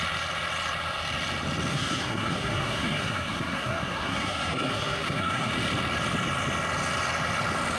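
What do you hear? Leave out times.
Large rubber-tracked tractor's diesel engine running steadily as it pulls a Seedmaster seed drill.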